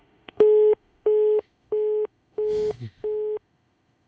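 A telephone line clicks, then a busy tone sounds: five short beeps at one steady pitch, about one and a half per second, the sign that the call has been cut off. A brief crackle of line noise comes near the fourth beep.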